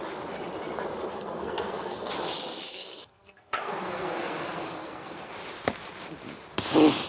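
Honeybee swarm buzzing steadily as the cluster is shaken off a board into a hive box, breaking off briefly a little past halfway. Loud, sudden noises come near the end.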